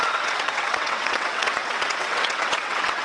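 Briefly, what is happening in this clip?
Audience applauding.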